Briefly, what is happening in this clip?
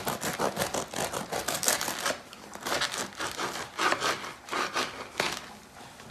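Serrated bread knife sawing back and forth through a warm, freshly baked bread-machine loaf, in quick even strokes. The strokes come in two runs.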